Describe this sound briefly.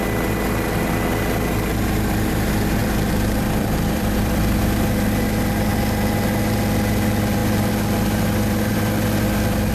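Helicopter's engine and rotors running steadily in flight: an even drone with a few steady whining tones.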